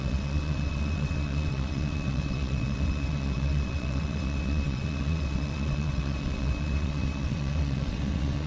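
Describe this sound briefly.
Steady low roar of an airliner's jet engines and rushing air heard from the cockpit jumpseat during the climb after takeoff.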